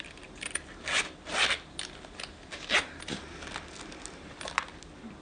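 Metal zipper of a zip-around leather wallet being pulled open in several short, faint strokes, with light rustling as the wallet is handled and opened out.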